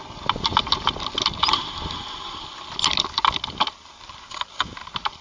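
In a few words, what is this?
mountain bike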